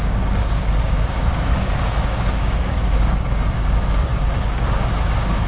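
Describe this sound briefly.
Heavy rain pelting the cab and windscreen of a lorry, heard from inside the cab, over the steady low rumble of the truck's running engine.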